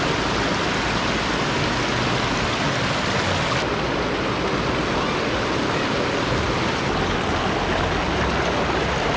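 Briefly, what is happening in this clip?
Shallow, rocky mountain river rushing steadily over boulders and small rapids.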